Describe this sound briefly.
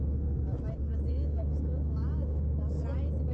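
Steady low rumble of a van's engine and tyres on the road, heard from inside the moving cabin, with voices talking over it.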